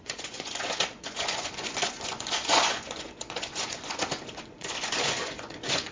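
Plastic wrapping of a Peeps marshmallow candy package crinkling as it is handled and torn open, with dense crackling that thins to a few scattered crackles near the end.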